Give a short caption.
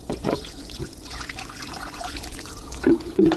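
Water running from a pipe into a plastic jug and splashing, with a few knocks as the jug is handled.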